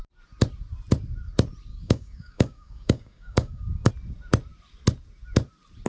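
A bansula (small adze) strikes a bundle of bhimal twigs against a stone slab in sharp, even blows about two a second, quickening just before the end. The twigs are being crushed so that their bark fibres shred finer.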